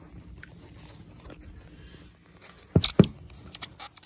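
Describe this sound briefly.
Hand tools being rummaged and handled in a bucket.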